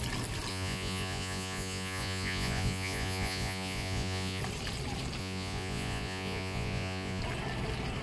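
A thin stream of milky liquid pouring steadily into a wok of hot sauce, trickling and bubbling as it lands.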